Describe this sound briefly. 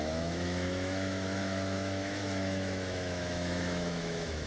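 Arctic Cat side-by-side's engine running on the move.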